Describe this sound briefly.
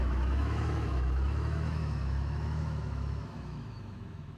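Off-road four-wheel-drive engine working hard and loud.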